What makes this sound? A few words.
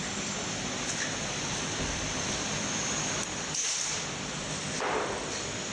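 gunshots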